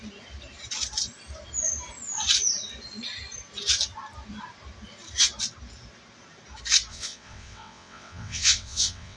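Knife slicing a firm, peeled green plantain into rounds in the hand: a short, crisp cut about every second and a half, seven or so in all.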